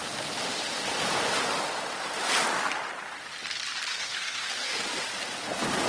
Plage Cap Mala, Cap D'Ail, France - close waves & pebbles
Sitting on a rock in front of the sea, you can hear the waves fizzing and then trickling through the pebbles as they recede.